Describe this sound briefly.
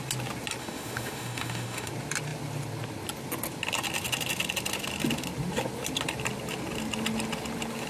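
Irregular sharp clicks and rattles of hand tools, plastic consumer-unit parts and wires being handled, with a faint low wavering hum underneath.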